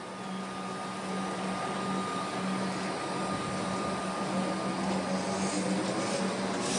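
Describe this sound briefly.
Melbourne Metro suburban electric train running along the platform and pulling away: a steady rumble of wheels on rail with a humming motor whine that shifts in pitch.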